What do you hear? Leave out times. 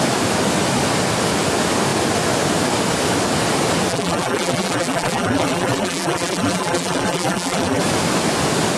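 A small waterfall pouring, a steady loud rush of water.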